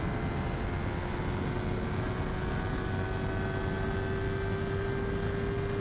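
Yamaha R3 parallel-twin engine pulling hard at high revs at highway speed, its pitch creeping slowly up as the bike accelerates, over a steady rush of wind and road noise.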